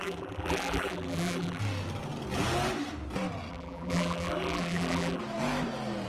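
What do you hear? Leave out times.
Monster truck engine revving hard, rising and falling in pitch several times as the driver works the throttle, with loud rushing surges at each burst of power.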